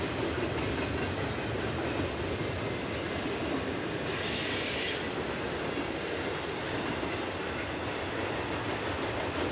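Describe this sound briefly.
Double-stack intermodal well cars of a freight train rolling past: a steady loud rumble of steel wheels on rail.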